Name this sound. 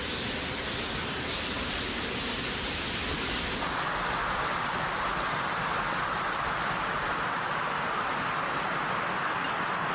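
hiss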